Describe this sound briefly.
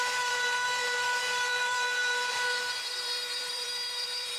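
CNC router's Makita trim-router spindle running with a steady high whine while its bit cuts a 14 mm deep relief into MDF, with the rasping noise of the cut.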